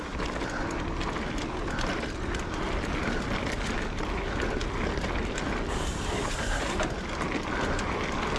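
Trek Fuel EX 7 mountain bike rolling at speed: a steady rush of wind on the camera microphone with tyre rumble and frequent small rattles and clicks from the bike.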